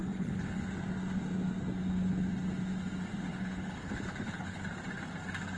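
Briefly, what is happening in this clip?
Kubota DC-70 Plus rice combine harvester running under load while cutting and threshing rice: a steady, loud diesel engine drone with the whir of the threshing machinery.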